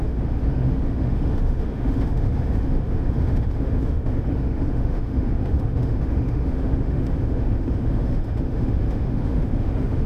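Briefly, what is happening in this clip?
Scania DC9-29-280 diesel engine of a Scania K280UD double-decker bus running steadily under way, heard from inside the passenger saloon with road noise.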